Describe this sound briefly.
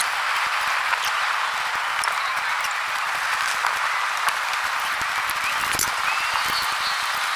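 Wood bonfire crackling: a steady hiss with scattered sharp pops.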